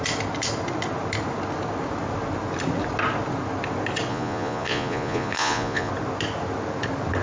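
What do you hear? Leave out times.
Irregular light clicks and taps of a small plastic bed switch's housing being handled and fitted back together.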